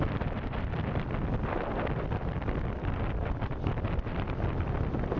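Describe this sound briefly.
Wind buffeting the camera microphone in a steady, unbroken rumble, with no distinct motor or voice above it.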